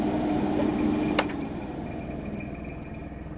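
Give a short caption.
Airbrushing set-up running: the spray-booth extractor fan and the airbrush's air supply give a steady mechanical hum and hiss.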